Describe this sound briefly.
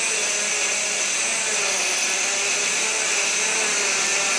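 Handheld electric power tool running on a wooden board, its motor whine steady with pitch dipping and rising as it is worked.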